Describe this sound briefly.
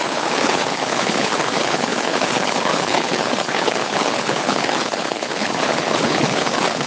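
Heavy rain falling on wet paving and cobbles: a dense, even hiss that holds steady throughout.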